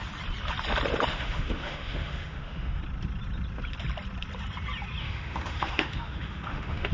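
Low steady rumble of wind and water lapping against an aluminum fishing boat's hull, with scattered light clicks and splashes while a spotted bass is reeled in to the boat.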